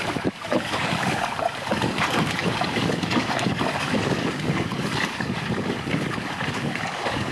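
Water splashing and lapping, with wind noise on the microphone: a steady wash broken by many small irregular splashes.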